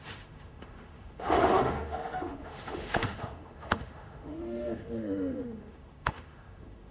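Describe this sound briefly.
A basketball player crashing onto a hard outdoor court after a failed dunk.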